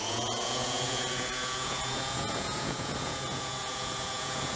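Syma X8C quadcopter's motors and propellers, heard up close through its onboard Runcam HD camera. The pitch rises in the first moments as it spools up and lifts off from the grass, then holds a steady whine.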